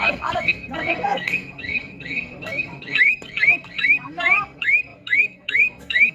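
A high, alarm-like chirp repeated evenly about two and a half times a second, each chirp rising sharply then levelling, growing much louder about halfway through. Men's voices are heard briefly near the start.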